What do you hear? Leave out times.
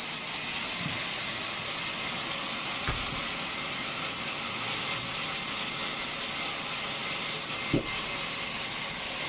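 Large vertical band saw ripping lengthwise through a log: a steady, high-pitched hiss of the blade cutting the wood over the saw's motor.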